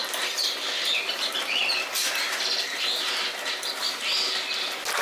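Small birds chirping repeatedly in the background, with a soft click about two seconds in. Near the end a loud sizzle of sauce bubbling in the pan starts abruptly.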